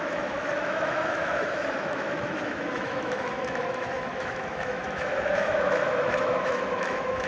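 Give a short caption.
Large stadium crowd of football supporters singing a chant in long sustained phrases over clapping and general crowd noise.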